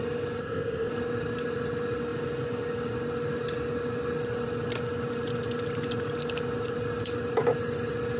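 Stand mixer with a dough hook running slowly through white glue in a stainless bowl, a steady motor hum with a constant tone. A run of light clicks comes about halfway through, then a few sharper knocks a little later.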